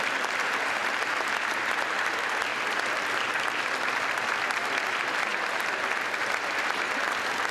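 Concert audience applauding steadily, a dense unbroken clapping that fills the hall.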